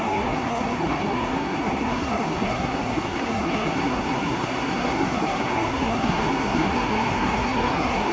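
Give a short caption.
Freight train of open box wagons rolling past on the main line, a steady rumble and rattle of steel wheels on rail.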